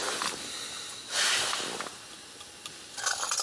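Handling noise at ice-fishing rods on slushy ice: a soft rustle, then a quick cluster of crunchy clicks about three seconds in.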